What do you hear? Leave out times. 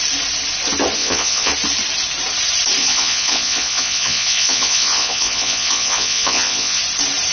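Mutton pieces frying in oil in a metal kadai, sizzling steadily while a metal spatula stirs them, with sharp clicks and scrapes of the spatula against the pan.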